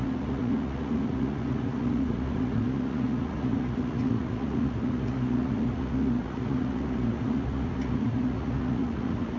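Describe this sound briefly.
Steady low mechanical hum at a constant pitch, unchanging throughout.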